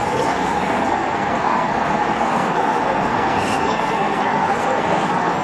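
Dense, steady noise of a large stadium crowd, many voices blended together with no single words, cutting in and out abruptly.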